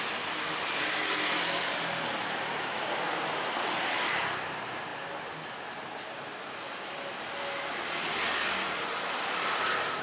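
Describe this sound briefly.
Street traffic: cars and motorbikes passing close by, each swelling and fading.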